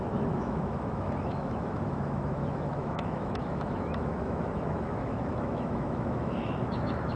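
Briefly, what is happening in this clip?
A woodpecker pecking at a wooden utility pole.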